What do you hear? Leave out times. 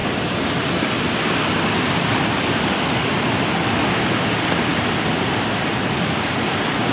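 A river in flood, swollen by rain, rushing and churning in a steady noise of turbulent water.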